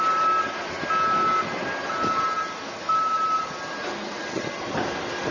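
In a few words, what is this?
backup alarm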